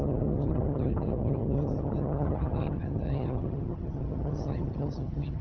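Strong wind buffeting the microphone, a loud steady low rumble, with a man's voice partly buried under it.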